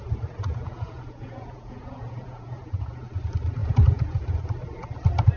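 Computer keyboard being typed on, with scattered faint key clicks, over an uneven low rumble of room and microphone noise that swells in places.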